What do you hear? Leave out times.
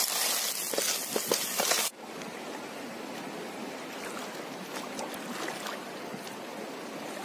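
Snails sizzling in a steel pan over a wood fire as spice paste is poured in.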